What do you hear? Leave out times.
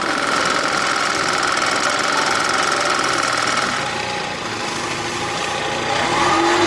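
Outboard motor of a small fishing boat running steadily.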